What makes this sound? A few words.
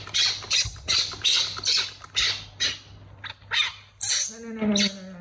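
monkey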